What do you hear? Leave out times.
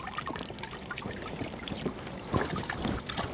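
Water splashing and trickling in a plastic tub as a puppy is dipped and washed by hand, with a thin stream of water falling from a bamboo spout.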